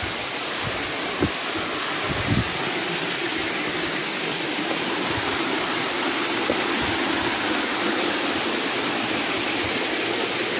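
Steady rush of a waterfall: an even hiss of falling water, with a few faint knocks.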